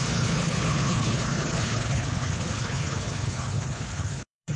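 Steady low rumble with an even hiss over it: outdoor background noise, with no clear animal call. The sound cuts out completely for a moment about four seconds in.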